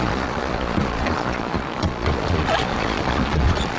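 River current rushing and splashing around a whitewater kayak, with several sharp knocks about a second apart.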